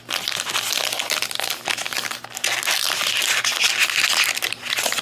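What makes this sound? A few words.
card pack wrapper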